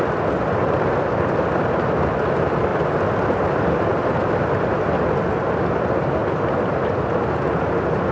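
Steady, even city street noise with no single sound standing out.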